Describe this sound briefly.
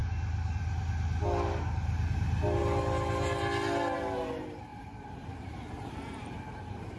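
BNSF freight trains passing at track speed, the cars' wheels rolling on the rails, with a locomotive's air horn sounding a chord of several notes.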